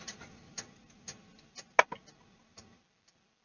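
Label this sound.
ticking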